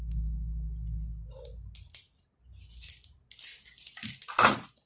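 A steady low hum for about two seconds, then a handful of sharp clicks and rustles, the loudest about four and a half seconds in, as the soldered circuit board and tools are handled and moved on the table.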